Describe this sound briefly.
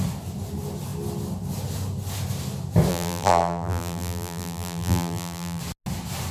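Paint roller rolling over a plastered wall in repeated strokes, a steady rubbing swish, with a few louder knocks along the way.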